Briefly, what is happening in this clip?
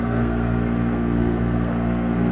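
Steady low hum of the room with several fixed pitches, from a building's electrical or ventilation equipment.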